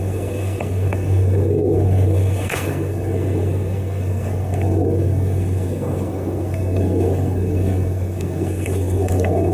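A large knife chopping into a wooden stick: one sharp chop about two and a half seconds in, a few lighter knocks, and another chop near the end, over a steady low rumble.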